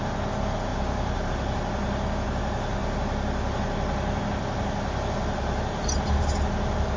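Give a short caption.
A steady mechanical drone with a low hum.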